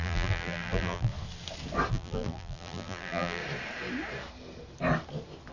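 A sow grunting in short, irregular grunts while farrowing, with a few sharp rustles mixed in.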